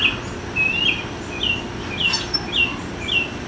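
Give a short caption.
Northern mockingbird singing: a continuous run of short, high chirping notes, each kind repeated several times in quick series before it switches to another.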